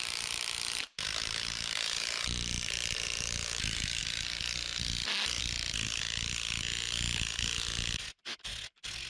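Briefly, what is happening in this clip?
Wrench tightening the pin of a shackle at a rope connection.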